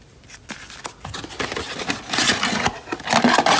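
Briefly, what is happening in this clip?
Cardboard box and paper packaging being handled.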